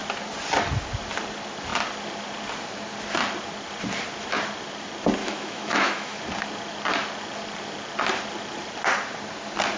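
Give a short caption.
Hardwood floor crackling under sock-footed steps.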